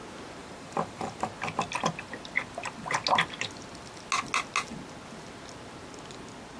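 Light, irregular clicks and taps of small hard objects being handled for a couple of seconds, then three sharp clicks in quick succession, the loudest sounds.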